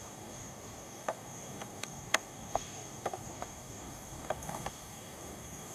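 A steady high-pitched insect trill runs on. About a dozen sharp scattered clicks and ticks come between about a second and a half and four and a half seconds in.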